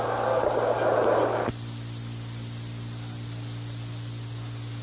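Open radio channel: hiss with a few sharp clicks, then a click about one and a half seconds in after which only a steady low hum remains.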